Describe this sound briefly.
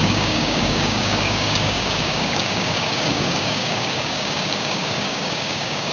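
Steady rain hissing.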